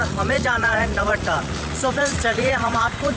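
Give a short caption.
A man talking, over street traffic with motorcycles passing.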